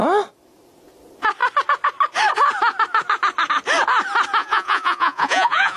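A woman laughing hard in a rapid run of short, high-pitched bursts, beginning about a second in.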